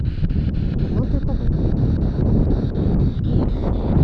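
A spirit box radio scanner sweeping through stations. Loud static is chopped by the sweep's steady clicking about four times a second, with brief fragments of broadcast voices.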